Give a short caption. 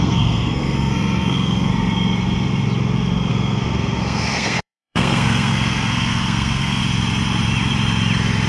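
Ride-on lawn mower engine running steadily while mowing grass.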